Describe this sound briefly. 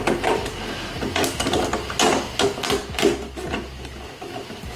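Thin plastic panels of a stackable shoe box clicking, knocking and rattling as a white-framed panel is pushed and forced into the grooves of the box, a tight fit.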